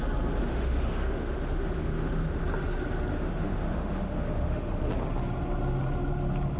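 Electric drivetrain of a Traxxas TRX-4 RC crawler whining steadily while it pulls a loaded trailer over gravel, over a low rumble. The pitch of the whine drifts slowly.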